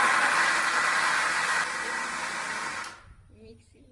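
Electric mixer grinder with a stainless-steel jar running, blending ripe mango into pulp. It starts abruptly, drops somewhat in loudness about two seconds in, and stops after about three seconds.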